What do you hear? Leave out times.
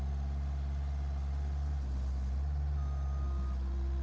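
Bobcat S175 skid steer's diesel engine running and working, its pitch rising and falling as the machine drives and raises and tips its loader bucket.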